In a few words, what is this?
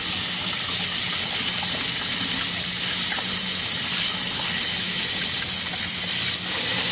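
water tap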